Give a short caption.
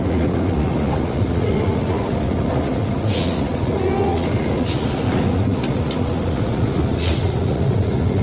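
Intercity coach bus on the move: a steady rumble of engine and road noise.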